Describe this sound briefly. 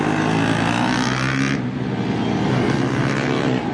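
Pit bike engine running hard on track, the revs rising and falling with the throttle.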